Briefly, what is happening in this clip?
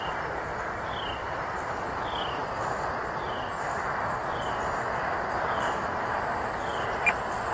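An insect chirping steadily outdoors at dusk.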